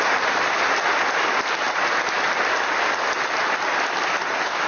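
Audience applauding steadily, one long unbroken round of clapping.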